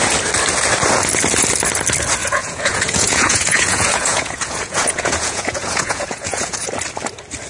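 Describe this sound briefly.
Footsteps crunching through dry fallen leaves, with a dog panting.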